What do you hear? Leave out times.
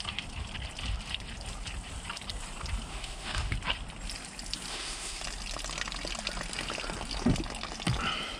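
Water trickling steadily from the spigot of a collapsible plastic water jug onto hands.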